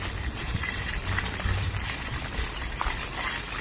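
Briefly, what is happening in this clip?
Several ground-level fountain jets spraying up and splashing back onto paving stones, a steady noise of falling water.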